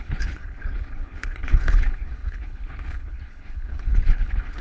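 Mountain bike riding down a rocky, leaf-strewn dirt trail: tyres crunching over stones and leaves, the bike clattering and knocking over bumps, with wind rumbling on the camera microphone. A sharp, loud knock comes near the end.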